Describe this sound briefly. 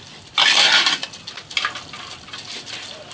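A doughnut frying in a pan of hot oil with a faint steady sizzle, while a metal fork scrapes and clinks against the saucepan as the baking paper is pulled out from under the dough.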